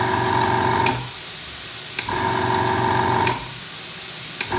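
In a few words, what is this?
airbrush compressor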